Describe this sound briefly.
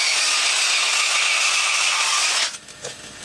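Portable band saw cutting through steel, running steadily with the blade grinding through the metal, stopping briefly several times before starting again.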